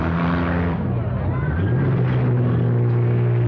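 Four-cylinder demolition derby car engines running and revving; the engine pitch dips about half a second in, climbs back up, and rises again near the end.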